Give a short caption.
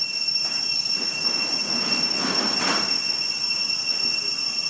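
Cicadas droning in one steady high-pitched tone over forest ambience.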